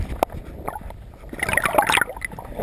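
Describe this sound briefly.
A person jumping into deep spring water with a GoPro.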